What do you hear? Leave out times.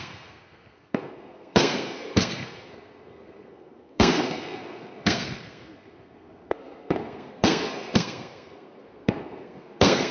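Fireworks going off in a rapid, irregular string of more than twenty sharp bangs. Each bang trails off in a crackle, and several have longer crackling tails.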